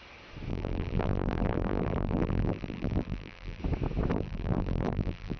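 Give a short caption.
Airbus A330-300 airliner passing low on final approach with gear down.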